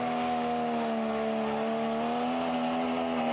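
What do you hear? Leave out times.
Turbocharged diesel pickup truck engine at full throttle on a pull.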